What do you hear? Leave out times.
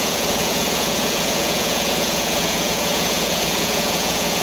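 Sawmill engine running steadily.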